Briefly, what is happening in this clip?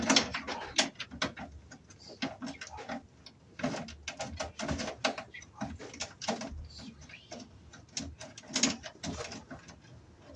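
Irregular metal clicks, taps and scrapes from hand work at the top of a steel breaker panel, opening a knockout and handling cable. The clicks come in louder clusters.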